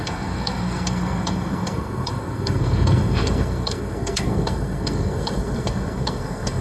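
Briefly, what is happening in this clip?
A car's turn-signal indicator ticking in a steady, even tick-tock over the low hum of the engine idling.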